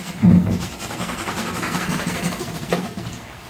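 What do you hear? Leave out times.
Utility knife blade cutting through thick foam sponge in long strokes, a rasping rub, with scattered sharp taps throughout.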